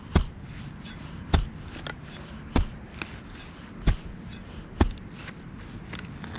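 Digging shovel driven repeatedly into turf, five dull thuds a little over a second apart, cutting around a plug of sod.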